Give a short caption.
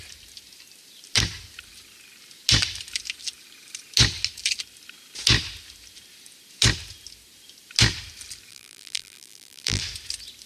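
Wetterlings Bushman axe chopping into the trunk of a small standing ash tree.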